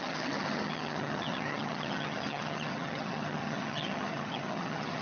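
Small waves lapping and washing against shoreline rocks, a steady wash of water.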